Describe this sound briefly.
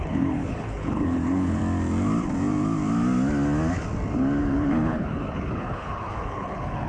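Yamaha YZ250 two-stroke motocross engine being ridden hard, its pitch repeatedly climbing and dropping back as the rider accelerates and backs off.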